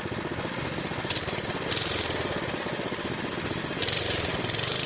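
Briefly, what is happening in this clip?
Minibike engine running as it rides along, its pitch rising and falling with the throttle a couple of times.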